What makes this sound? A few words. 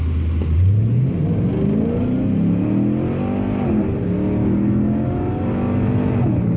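car engine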